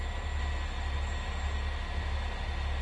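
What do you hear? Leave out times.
Fire truck's diesel engine idling, heard from inside the cab: a steady low throb that pulses evenly, with faint steady high tones above it.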